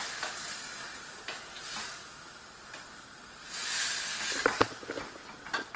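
Minced beef sizzling in a frying pan while a metal spoon stirs it, the hiss swelling each time the meat is turned over. A few sharp scrapes of the spoon against the pan come about four seconds in.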